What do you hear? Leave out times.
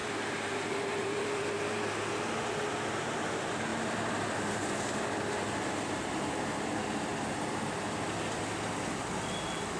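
Loaded trucks' diesel engines running under load through a hairpin bend.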